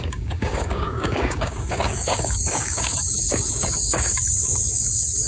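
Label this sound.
rattlesnake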